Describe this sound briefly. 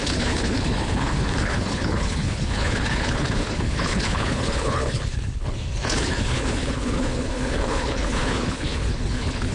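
Wind rushing over the camera microphone and a mountain bike's tyres rolling fast over a dirt downhill trail. The noise is steady, with a few short lulls.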